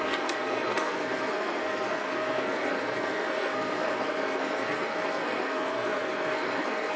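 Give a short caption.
20-inch by 180-inch Lodge & Shipley engine lathe running under power, a steady loud mechanical run with a constant whine, and a few light clicks here and there.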